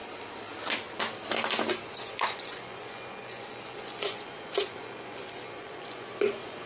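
Scattered short clinks and knocks of containers being handled on a kitchen counter, a glass jar among them. The loudest comes about six seconds in.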